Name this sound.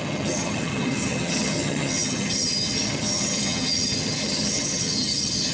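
passenger train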